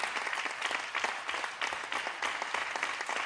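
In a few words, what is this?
audience applause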